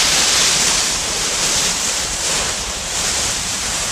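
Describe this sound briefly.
Mylar space blankets crinkling loudly as they are gathered up and bundled.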